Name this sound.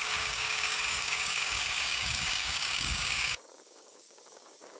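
angle grinder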